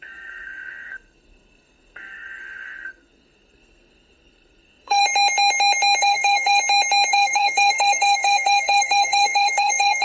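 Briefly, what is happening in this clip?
Midland NOAA weather radio playing an emergency alert.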